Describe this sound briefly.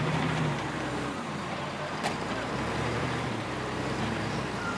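Heavy logging machinery running: an engine revving up and down under load.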